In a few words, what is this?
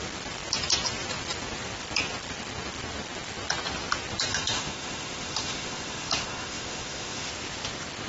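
computer keyboard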